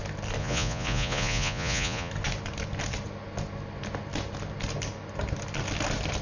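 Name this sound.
plastic wrap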